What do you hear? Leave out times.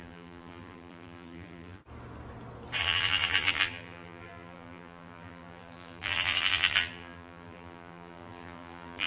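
Eurasian magpie chattering.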